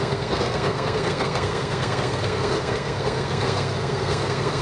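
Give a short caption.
Diesel railcar running along the line, heard from inside the carriage: steady engine drone and rolling rail noise, with wheels clicking over rail joints.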